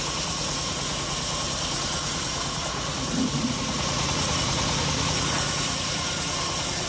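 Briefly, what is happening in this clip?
Homemade engine-driven band sawmill running while it cuts a log into planks: a steady engine drone under the continuous hiss of the blade.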